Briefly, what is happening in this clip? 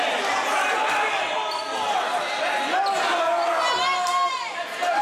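Volleyball play on a hardwood gym court: the thuds of the ball being struck and bouncing, over players and spectators shouting and calling out, echoing around the gym.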